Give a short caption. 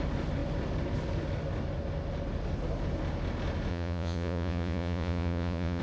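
Steady rumbling drone of a ship's engines heard from on board, with a rush of storm wind and sea noise over it.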